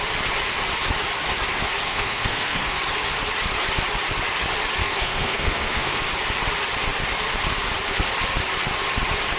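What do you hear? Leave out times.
High-speed film slitting and rewinding machine running steadily: an even rushing hiss with faint steady whining tones from the machine.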